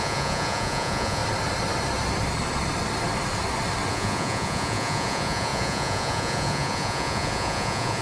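Handheld gas torch burning with a steady, loud hiss of the flame as it heats a copper pipe fitting for soldering; the flame sound stops just before the end.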